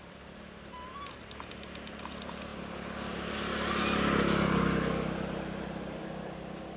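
A motor vehicle passing by: its engine grows louder to a peak about four and a half seconds in, then fades away.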